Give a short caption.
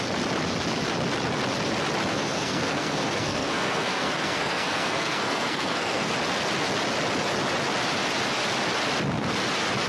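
Heavy wind buffeting a helmet or body-mounted microphone on a Honda CBR250R at highway speed.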